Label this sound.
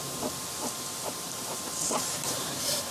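pencil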